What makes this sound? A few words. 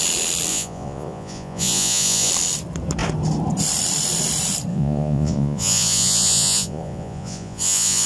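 electric motor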